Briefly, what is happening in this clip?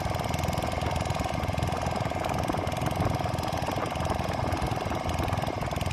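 Fishing boat's engine running steadily, a loud, even low chugging rumble.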